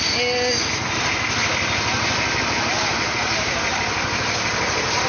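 An engine running steadily at idle, a low even pulsing hum with a constant high whine over it.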